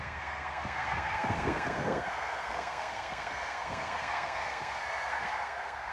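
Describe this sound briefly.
High Speed Train (InterCity 125) passing at speed.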